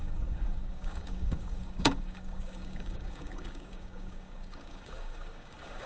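Mercury outboard motor running with a steady low hum and rumble as the boat holds in the river current. A single sharp knock about two seconds in.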